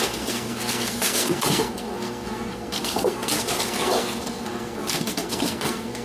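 Crumpled paper crackling and rustling, with cardboard scratching, as a kitten scrambles through the paper and climbs over the side of a cardboard box. The sound comes in irregular bursts over a steady faint hum.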